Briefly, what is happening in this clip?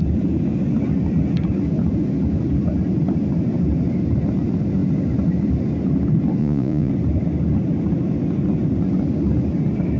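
Steady low rumble of an airliner's engines and airflow heard inside the passenger cabin, unchanging throughout.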